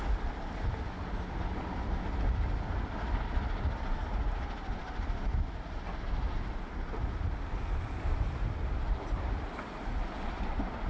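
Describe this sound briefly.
Heavy quarry machinery running: the diesel engine of a Volvo L350F wheel loader over the rumble of a rock crushing plant, with wind buffeting the microphone.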